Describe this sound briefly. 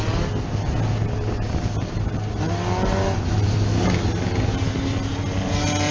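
Dirt-track race car engine heard from inside its open cockpit: a steady, loud low drone.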